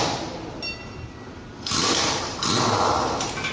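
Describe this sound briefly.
Pneumatic impact wrench working the nuts of a bus's front wheel for a tyre change, in about six short bursts of rapid hammering.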